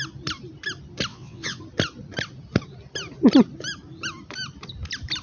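Squeaker shoes on a toddler's feet, chirping once with each small step as she walks, about three to four short high squeaks a second.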